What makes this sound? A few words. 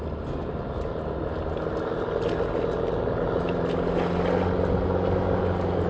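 boat engine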